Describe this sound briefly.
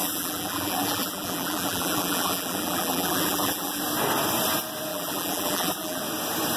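Biesse Rover 30 CNC router running steadily as its spindle head machines a wood panel.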